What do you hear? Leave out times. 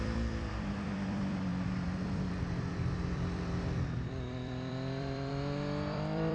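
Triumph Street Triple's three-cylinder engine heard from the rider's seat, pulling hard through bends.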